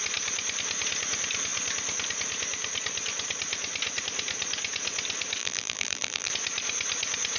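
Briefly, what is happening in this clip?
A belt-driven band sawmill running steadily while its blade rips lengthwise through a log. The drive engine keeps up a fast, even knock, with a constant high whine over it.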